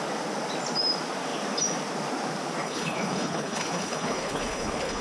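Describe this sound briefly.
Steady rush of a small creek's running water, with many short bird chirps throughout and a few short clicks.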